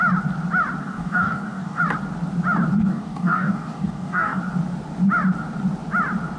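A bird calling in the distance: a faint, even series of about nine short calls, roughly one and a half a second.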